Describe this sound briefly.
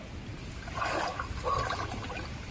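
Water splashing in the river as a person wades and swims through it: a quiet flow with a few splashes.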